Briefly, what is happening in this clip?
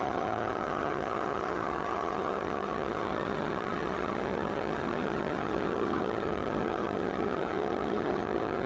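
SMTCL STC-34300 CNC hollow spindle lathe running with its 33-inch four-jaw big-bore chuck spinning on the 14-inch-bore spindle: a steady machine hum and whine with a few faint held tones over it.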